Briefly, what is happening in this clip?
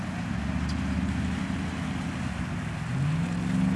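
Low engine hum over a faint wash of outdoor noise.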